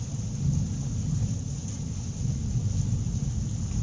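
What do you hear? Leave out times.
Steady rain falling on trees and roofs.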